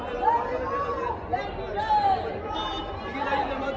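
Crowd of people talking at once: a dense babble of overlapping voices, with a few louder calls standing out of it.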